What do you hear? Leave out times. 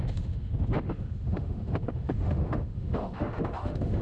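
Wind buffeting the microphone of a camera on a moving bicycle.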